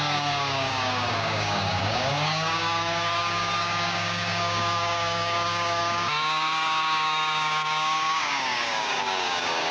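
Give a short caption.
Chainsaw working a log, its engine revving up and dropping back again and again as it cuts.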